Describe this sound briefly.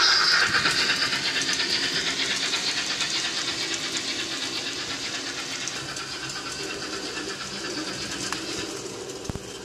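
Steam sound from the DCC sound decoder in an N gauge Dapol Britannia model locomotive.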